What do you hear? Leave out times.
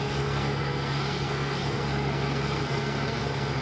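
A small petrol engine runs steadily with an even hum throughout.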